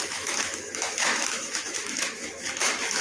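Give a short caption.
White paper wrapping crinkling and rustling as it is unfolded and pulled open by hand: a steady crackle full of quick sharp snaps.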